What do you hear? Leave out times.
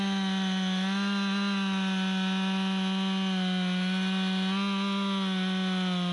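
Two-stroke chainsaw running at full throttle as it cuts through a pine trunk, its pitch dipping slightly now and then.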